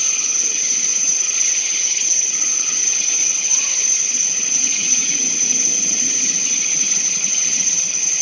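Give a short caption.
Night-time insect chorus: a steady, high-pitched trill with a fast pulsing.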